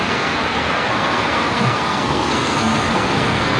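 Steady street traffic noise from passing cars.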